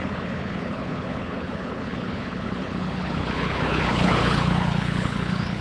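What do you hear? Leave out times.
Road traffic.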